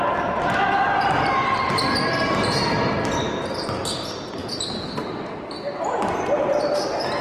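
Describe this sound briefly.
Basketball game in a large sports hall: the ball bouncing on the hardwood floor and players' voices calling out, echoing in the hall.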